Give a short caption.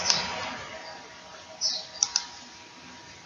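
Computer mouse clicking: about seven sharp clicks, several in quick pairs, with a few short hissing scrapes between them over a low steady hiss.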